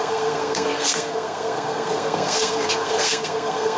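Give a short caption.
Minced meat being scooped with a spoon from a steel tray and pushed into a stainless-steel mixer bowl: a few brief soft scraping, squishing noises over a steady background hum.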